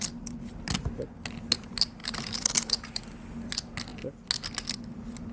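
Poker chips clicking and clacking as they are riffled in a player's hand and handled at the table: many short, sharp clicks, some in quick clusters.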